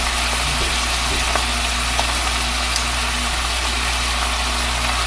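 Sliced cabbage frying in an enamelled cast-iron pan: a steady sizzle with a few small pops, the sharpest about three seconds in, over a steady low hum.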